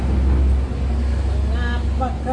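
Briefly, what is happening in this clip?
A low, steady engine-like rumble throughout.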